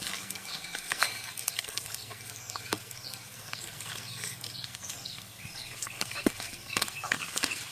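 Wet squelches, slaps and knocks of hands kneading and rubbing a raw whole chicken in marinade in a plastic basin. Behind it, birds chirp over and over in short falling calls, over a low steady hum.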